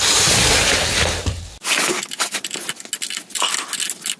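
Hand tools on a pit bike's swingarm chain adjuster bolt: a soft rustling of handling, then a run of quick, irregular light metallic clicks as the adjuster is worked.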